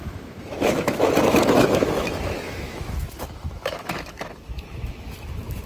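Small die-cast toy cars being handled: rustling and scraping, loudest about half a second in, with scattered sharp clicks.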